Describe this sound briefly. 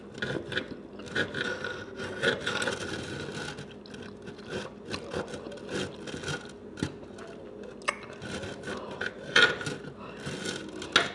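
Knife and fork scraping and clicking against the dish while cutting through a breaded country fried steak.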